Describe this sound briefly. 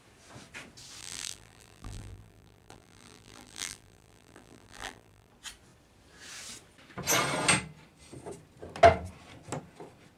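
Workshop handling sounds of tools and wood: short scrapes, rubs and knocks.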